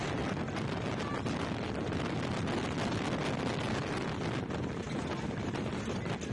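Wind rushing over a phone's microphone from a vehicle travelling at speed, mixed with steady road noise; a loud, even rush with no breaks.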